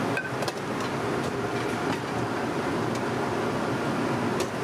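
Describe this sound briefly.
Steady rushing hum of a commercial kitchen, like a ventilation hood fan running.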